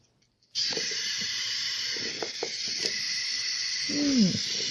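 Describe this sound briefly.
Clockwork wind-up toy plane: a few short ratcheting clicks as its key is wound.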